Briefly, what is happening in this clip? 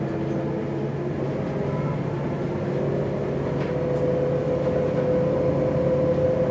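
MAN Lion's City CNG natural-gas city bus heard from inside while driving, its engine and ZF gearbox whining.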